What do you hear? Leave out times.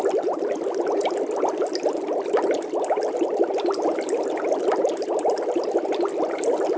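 Air bubbling steadily in an aquarium: a continuous dense stream of small bubbles popping and gurgling at the water surface.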